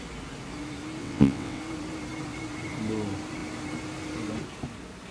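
Tire changer's turntable motor running for about four seconds, turning the wheel while the tire bead is worked over the mount/demount head, with a sharp knock about a second in.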